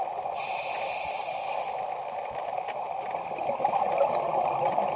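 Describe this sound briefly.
Scuba regulator breathing underwater.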